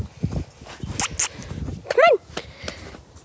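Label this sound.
dog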